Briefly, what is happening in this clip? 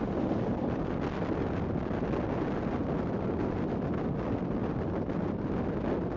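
Steady rush of wind buffeting the microphone at the open window of a moving passenger train, mixed with the train's running noise on the track.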